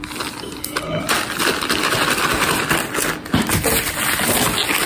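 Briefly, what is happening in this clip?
Clear plastic bag holding Lego tires crinkling and rustling as it is handled.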